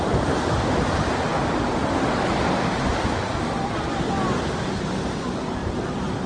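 Small waves breaking and washing up the sand in a steady surf wash, with some wind rumbling on the microphone.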